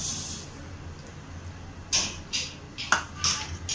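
Sugar poured from a plastic measuring cup into a steel pan of water, a short hiss at the start, followed about two seconds in by five short light taps.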